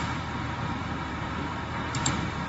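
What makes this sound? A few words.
computer mouse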